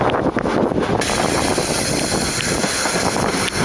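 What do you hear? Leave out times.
Diesel passenger train running, heard from inside a carriage: a steady rumble and rush with clicks of wheels over the rail joints.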